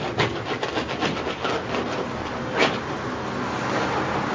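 Palette knife scraping across oil paint on a canvas: a short scrape at the start and another a little under three seconds in, with faint scratching between.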